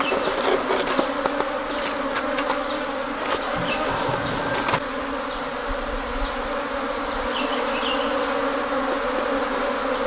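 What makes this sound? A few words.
honey bees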